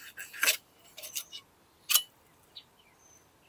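Fillet knife working a black sea bass fillet free on a plastic cutting board: a scattered run of short, sharp clicks and scrapes as the blade slices through the fish and knocks the board. The two loudest come a little over half a second in and about two seconds in.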